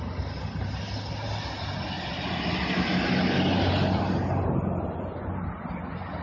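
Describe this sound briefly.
Norfolk Southern diesel freight locomotives running as they pull a train slowly past.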